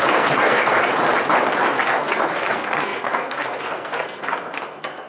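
Audience applauding, many hands clapping, loudest in the first few seconds and fading away near the end.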